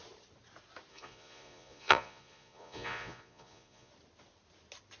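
Handling noise of pipe cleaners being bent and pushed into paper drinking straws on a tabletop: a single sharp tap a little over one and a half seconds in, a brief scratchy rustle just after, and a few faint clicks near the end.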